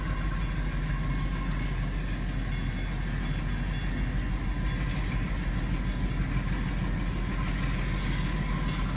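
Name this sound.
diesel locomotive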